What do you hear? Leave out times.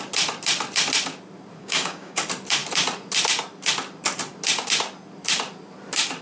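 Wizard portable manual typewriter being typed on: runs of quick, sharp key strikes in bursts, with a few short pauses between them.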